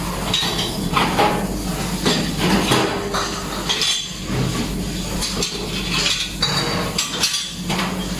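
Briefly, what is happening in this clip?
Ceramic plates, bowls and metal spoons clinking and clattering irregularly as they are set into a plastic dish rack on a stainless steel table, over a steady low hum.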